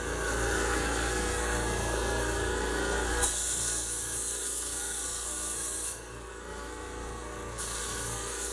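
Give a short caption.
Air-powered spray gun hissing as it sprays base coat onto a motorcycle rear fender, on and off in stretches with each trigger pull. A steady machine drone runs underneath.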